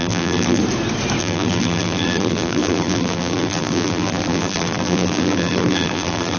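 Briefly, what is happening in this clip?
Birds calling in short, scattered chirps over a low, steady background noise, with a few sharp clicks.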